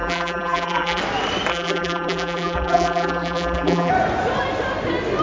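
Handball court sound during play: players' voices calling out and a ball bouncing on the court, over a steady hall ambience.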